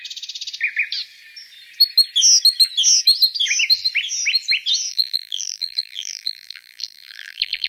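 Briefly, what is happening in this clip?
Songbirds chirping and trilling continuously, a dense run of quick high-pitched notes with short lulls.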